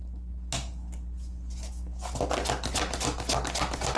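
A deck of tarot cards handled and shuffled by hand: one sharp tap about three-quarters of a second in, then a quick run of card clicks and rustles from about halfway through.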